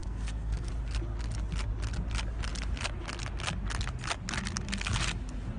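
Steady low outdoor rumble with a quick run of clicks and scrapes through the middle.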